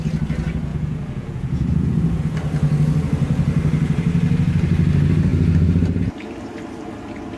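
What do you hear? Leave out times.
A low-pitched motor running with a pulsing hum.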